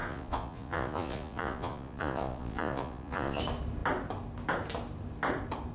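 Table tennis forehand push rally: a steady rhythm of sharp clicks as the ball is pushed off the rubber of the bat and bounces on the table, a louder click about every half second with softer ones between.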